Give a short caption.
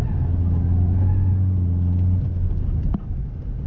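Hyundai i20's engine heard from inside the cabin while driving, its pitch rising and falling as the driver accelerates and eases off.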